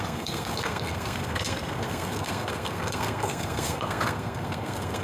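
Scattered light clinks and knocks of a cooking utensil against a pot, as noodles are added and stirred in, over a steady low background hiss.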